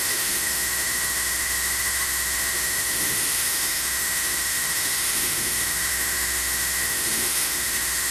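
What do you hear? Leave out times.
Belt grinder with a 120-grit belt and a surface-grinding attachment grinding the flats of a Damascus steel blade.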